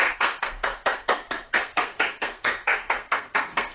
Sound effects > Human sounds and actions
Applause walking around room 1
AV2, person, indoor, XY, Tascam, Applause, Rode, individual, Solo-crowd, Applauding, NT5, solo, FR-AV2, clap, Applaud, clapping